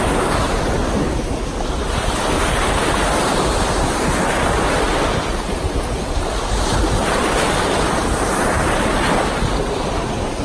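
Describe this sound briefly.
Small wind-driven lake waves breaking and washing onto the shore.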